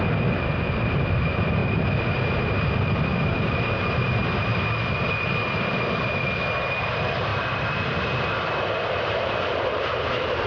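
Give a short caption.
Ilyushin Il-76TD's four turbofan engines running loud and steady with a high whine over the jet noise.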